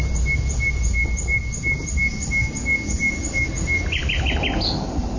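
A bird calling a steady run of short high notes, about three a second, that ends about three and a half seconds in with a quicker burst of four notes and one higher note, over a steady low rumble.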